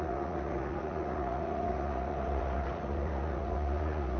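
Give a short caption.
Closed-loop stepper motors driving a CNC router's Y-axis gantry along its rails under LinuxCNC control.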